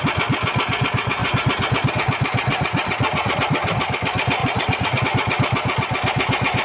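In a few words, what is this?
boat engine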